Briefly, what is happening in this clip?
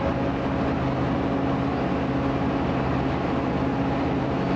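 A large engine running steadily at one speed, a constant low hum over city street noise.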